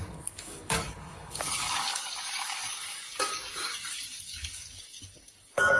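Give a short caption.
Spaghetti being stirred in a stainless steel pot of boiling water: a metal utensil clinks and scrapes against the pot.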